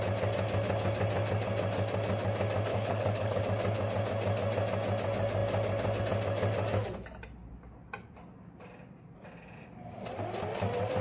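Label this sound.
sewing machine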